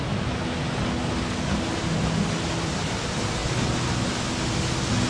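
Close-up waterfall, a steady, unbroken rush of falling water.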